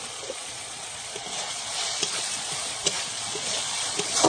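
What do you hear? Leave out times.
Chopped onions with garlic and ginger paste sizzling in hot oil in a wok while a spatula stirs and scrapes them.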